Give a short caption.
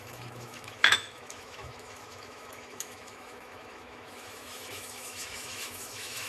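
Metal spoon clinking and scraping against a small cup and the rim of a nonstick frying pan as a spoonful of ssamjang paste is scraped out.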